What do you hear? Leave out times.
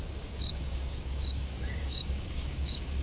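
Insects chirping steadily.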